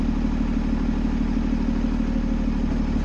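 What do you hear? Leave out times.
A fire engine's diesel engine idling steadily.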